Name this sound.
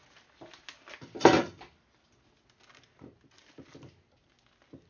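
plastic wrap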